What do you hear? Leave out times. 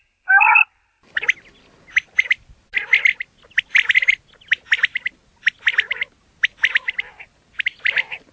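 Common quail calling: quick groups of short, high, clipped notes, repeated over and over.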